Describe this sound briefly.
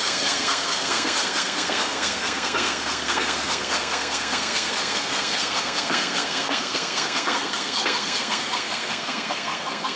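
Steam-hauled train of coaches rolling past and pulling away behind a Hunslet 0-6-0 saddle tank locomotive, carriage wheels rattling over the track with steam hiss from the engine. The sound fades steadily as the train draws off.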